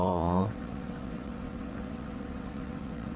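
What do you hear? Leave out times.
Steady electrical hum from the recording setup.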